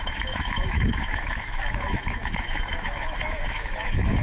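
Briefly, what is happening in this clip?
Indistinct distant voices of players and spectators over steady outdoor pitch-side noise.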